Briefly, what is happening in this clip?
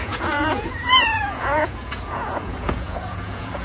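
Newborn puppies crying.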